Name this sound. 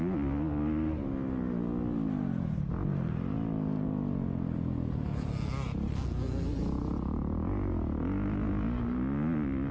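dirt bike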